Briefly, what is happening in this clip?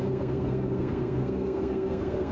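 Cabin drone of a De Havilland Canada Dash 8 Q400's Pratt & Whitney PW150A turboprop engines and propellers at taxi power, steady with a few held tones.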